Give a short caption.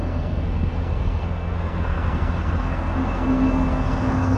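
Steady city road-traffic noise.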